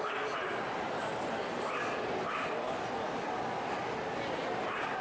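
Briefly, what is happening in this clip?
Dogs barking in a series of short barks over a steady background of crowd chatter.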